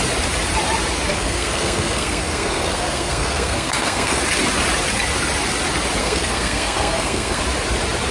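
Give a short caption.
Water from splash-pad fountains pouring and spraying into a shallow pool: a steady rushing and splattering.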